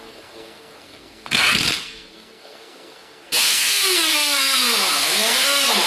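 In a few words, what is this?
impact wrench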